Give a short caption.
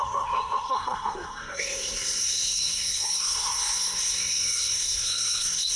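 Central African rainforest wildlife recordings cut one after another. First come two loud falling calls over a pulsing high chirping.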